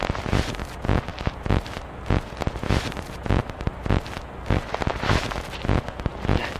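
Irregular crackling and popping of glitching Hi8 videotape playback, with sharp clicks several times a second over a rough static hiss.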